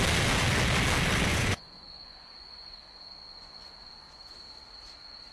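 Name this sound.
noise blast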